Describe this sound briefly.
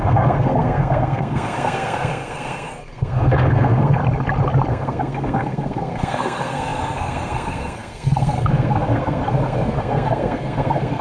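Scuba regulator breathing heard underwater.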